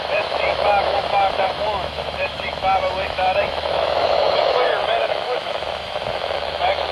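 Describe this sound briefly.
Railroad scanner radio.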